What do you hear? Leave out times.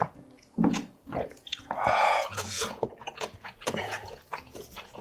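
Close-miked eating sounds of a man eating rice and Korean side dishes: chewing and mouth smacks, with chopsticks and a wooden spoon clicking against ceramic dishes. Several longer wet slurps from a bowl of broth.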